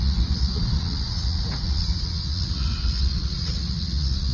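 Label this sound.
insects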